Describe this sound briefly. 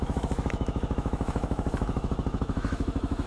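A 2022 Kawasaki KLR 650's single-cylinder engine idling steadily through a LEXX slip-on exhaust.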